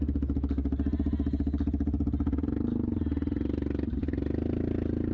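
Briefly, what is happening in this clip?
ATV engine running close to the microphone with a fast, even pulse.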